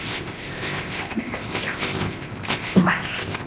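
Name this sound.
leaves rustling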